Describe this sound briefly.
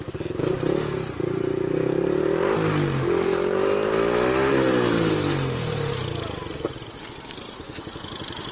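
Motorcycle engine running at low speed.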